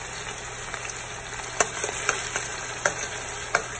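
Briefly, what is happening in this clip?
Sliced onions sizzling in hot oil in a stainless steel pot, stirred with a spatula that knocks sharply against the pot several times.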